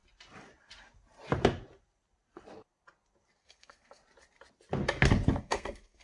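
Handling knocks from the plastic electric chainsaw and tools on a metal workbench: a single knock about one and a half seconds in, and a louder cluster of thumps and clunks about four and a half seconds in.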